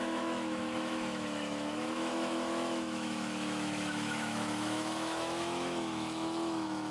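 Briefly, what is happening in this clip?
V8 muscle car doing a burnout: the engine held at high revs while the tires spin.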